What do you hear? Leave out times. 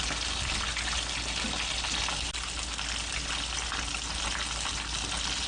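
Battered squid rings deep-frying in a pan of hot oil, sizzling steadily.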